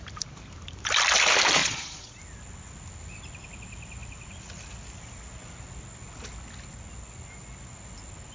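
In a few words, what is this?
fish splash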